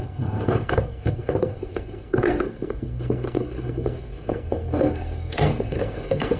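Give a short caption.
Hard plastic knocks, clacks and rattles from handling a Kenmaster 17 plastic toolbox: tools are set into it and its fold-out trays are moved. The knocks are sharp and irregular.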